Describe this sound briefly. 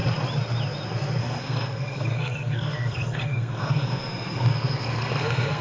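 Radio-controlled scale crawler truck creeping down a dirt rut, its electric motor and gears giving a steady faint whine.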